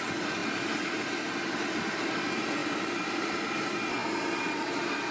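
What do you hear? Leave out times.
Vacmaster VQ607SFD stainless steel wet/dry vacuum (3 peak HP motor) running steadily while its hose nozzle is worked over a car's floor carpet.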